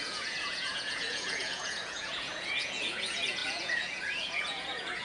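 Caged white-rumped shamas (murai batu) singing, several birds overlapping in a dense, unbroken tangle of rapid whistles and trills.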